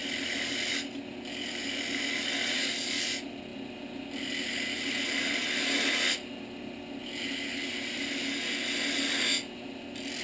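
Wood lathe running with a steady hum while a hand-held gouge cuts the spinning wood. The cutting scrape comes in about five passes of roughly two seconds each, with short pauses between.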